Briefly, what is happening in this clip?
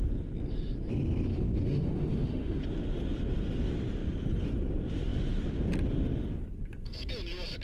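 Wind buffeting the microphone: a loud, surging rumble of noise.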